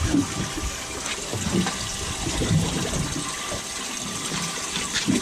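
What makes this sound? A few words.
water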